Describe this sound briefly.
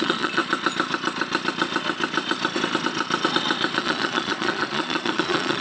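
Yamaha F1ZR's two-stroke single-cylinder engine running at a steady idle after a carburettor service, its rapid firing pulses even.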